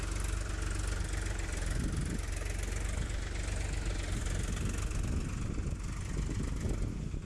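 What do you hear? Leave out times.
Steady, low tractor-style engine running sound accompanying a toy tractor that has no real engine.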